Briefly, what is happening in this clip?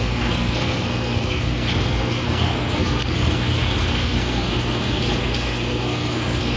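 Steady electric hum under a constant rush of moving water from aquarium pumps and filtration, unchanging throughout.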